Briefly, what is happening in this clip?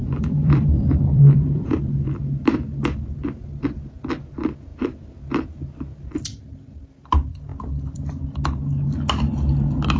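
Dry chalk being crunched and chewed close to the microphone.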